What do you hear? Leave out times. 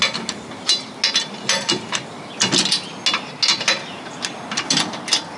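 Hand ratchet clicking in short, irregular runs as loosened wheel lug nuts are spun off.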